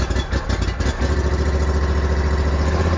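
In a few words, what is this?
lawn mower engine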